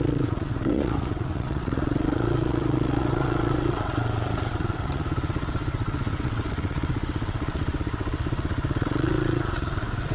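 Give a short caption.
KTM 500 dirt bike's single-cylinder four-stroke engine pulling through the low gears.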